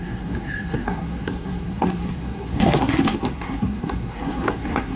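Handling noise from a charger circuit board being moved and set down on a workbench: scattered clicks and knocks, the loudest cluster about two and a half seconds in, over a low steady hum.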